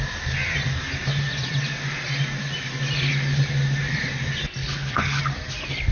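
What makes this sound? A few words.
glass bowl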